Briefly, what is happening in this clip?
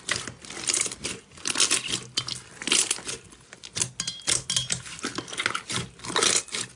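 Fluffy slime being kneaded and squeezed by hand in a steel bowl, making a dense, irregular run of wet crackles and squishes.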